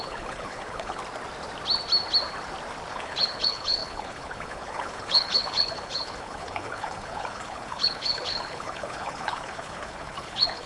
Vyzuonos, Lithuania, river Vyzuona - river Vyzuona
springy flow of Vyzuona river
28 March, ~17:00